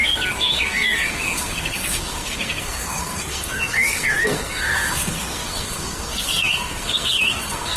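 Outdoor birdsong: a bird whistles several swooping phrases, rising and falling, in three groups, with short rapid trills between them. A faint steady hum of insects lies underneath.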